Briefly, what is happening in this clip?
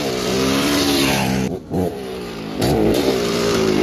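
1986 Honda ATC250R's two-stroke single-cylinder engine revving up and dropping off again several times as the three-wheeler is ridden over dirt jumps, its pitch climbing and falling. The engine has a carburettor bog, hesitating at the front of the jumps.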